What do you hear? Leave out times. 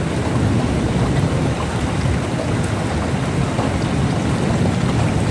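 Steady rain in a thunderstorm: an even hiss with scattered drop ticks over a low, continuous rumble.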